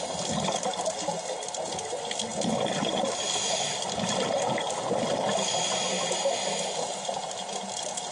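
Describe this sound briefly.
Scuba diver's regulator breathing underwater, heard through the camera housing.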